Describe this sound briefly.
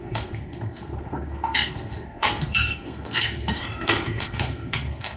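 Cutlery clinking and scraping on plates during a meal: a run of short, irregular clinks.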